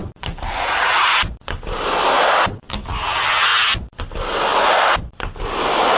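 Harsh rushing, scraping noise that comes in a repeating pattern of about six swells, each building louder over about a second and then cutting off suddenly.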